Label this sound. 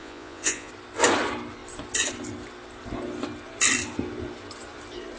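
cutlery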